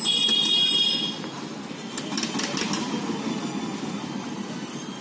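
Ferry boat's engine running steadily, with a brief high-pitched tone lasting about a second near the start.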